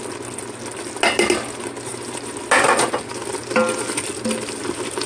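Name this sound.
spoon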